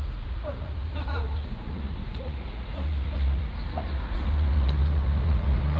In the playground, Many soldiers are doing sports
福建省 (Fujian), Mainland - Taiwan Border, 13 October 2014